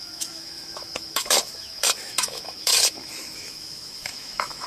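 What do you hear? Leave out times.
Steady high-pitched insect chorus, with a few sharp knocks or clicks.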